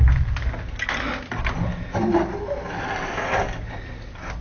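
Old wooden panel door rattling and knocking in its frame as it is pushed and its latch is tried, with sharp clicks near the start, about a second in and near the end; the door is locked and does not give.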